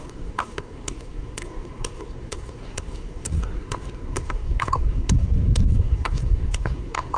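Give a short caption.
Stone pestle pounding garlic, shallots and turmeric in a stone mortar to make masala.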